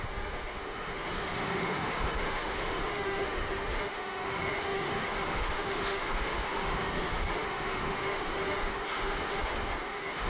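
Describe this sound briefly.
Steady mechanical drone of machinery, a low rumble with a few constant hum tones over it.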